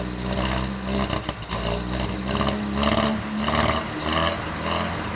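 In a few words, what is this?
truck engine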